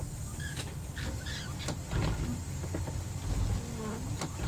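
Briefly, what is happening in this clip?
Y1 railcar with rebuilt Volvo diesel engines running, heard from the driver's cab: a steady low rumble with frequent irregular clicks and knocks as it travels over the track.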